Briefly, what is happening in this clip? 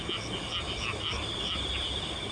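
Night chorus of crickets keeping up a steady high trill.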